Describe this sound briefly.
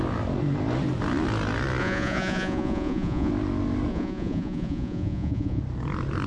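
Motocross bike engine at race pace, heard close up from the rider's position, revving up and down over and over as it accelerates, shifts and backs off, with rough noise from wind and the bumpy ride.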